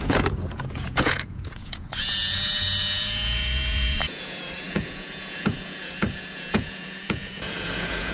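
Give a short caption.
Parkside cordless drill-driver backing the licence-plate screws out of a car's front bumper.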